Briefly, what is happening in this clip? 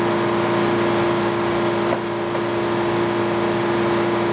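Old sawmill running between cuts: the large circular head saw spins free while the mill's engine runs steadily, a loud even hum with several held tones.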